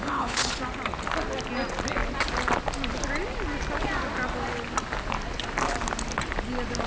we are actually sharing mic and headphone while walking together with a little girl